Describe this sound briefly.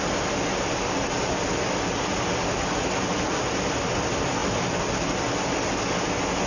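Tall waterfall falling down a rock face into a plunge pool: a steady, even rush of water that does not change.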